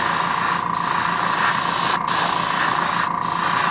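Airbrush spraying white paint at high air pressure over a black base coat, the first step of a crackle-paint finish on a swimbait lure: a steady hiss broken by three brief gaps.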